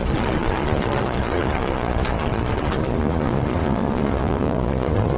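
Loud, steady rush of wind and track roar from the Nitro hypercoaster's train running at speed, heard from an open front seat. A single rising tone enters about five seconds in.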